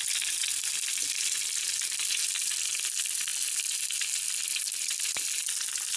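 Two eggs frying in hot oil in a pan: a steady crackling sizzle, with one sharp click about five and a half seconds in as the turner works under them.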